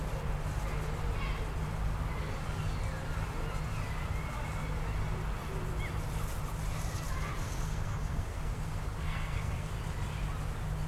Soundscapes > Urban
AMBPark People, birds, and park work in the urban old cemetery, Malmö, Sweden
Recorded 09:51 18/07/25 In the old cemetery in the middle of Malmö. People walk on the gravel paths such as a family. There’s park work including a person cleaning a lawn mower. It then starts to get driven into the shed. Pigeons, seagulls, magpies and a far off crow sound. Traffic ambience from the streets are heard. At the end of the recording a branch falls on the tree above and lands right in front of the microphone. Zoom H5 recorder, track length cut otherwise unedited.
Ambience, City, Crow, Doves, Flying, Gravel, Graveyard, Magpie, Malm, Morning, Park, Path, People, Sweden, Urban